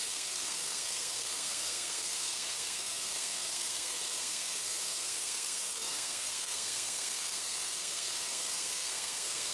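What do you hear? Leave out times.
Burner flame on a glassblowing lathe hissing steadily as it heats the glass frit and seal before they are pulled.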